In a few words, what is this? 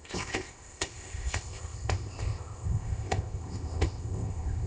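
clicks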